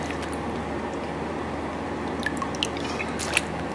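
Soy sauce poured from a measuring spoon onto pineapple chunks and peppers in a plastic-lined slow cooker: faint dripping and a few light clicks over a steady low hum.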